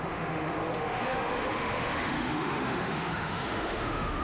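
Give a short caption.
Bell Boeing V-22 Osprey tiltrotor flying past: a loud, steady rumble of its proprotors and turboshaft engines.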